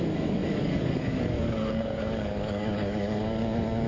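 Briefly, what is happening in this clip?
Rotax single-cylinder two-stroke kart engine at racing speed, heard close up from on board the kart. Its pitch climbs hard on the straights and drops back as the driver lifts for each corner, over and over.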